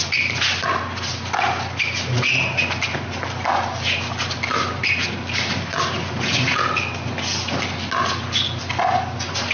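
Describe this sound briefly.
Pickleball rally.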